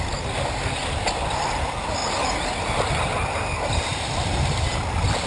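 Wind buffeting the microphone: a steady, uneven low rumble with a hiss over it.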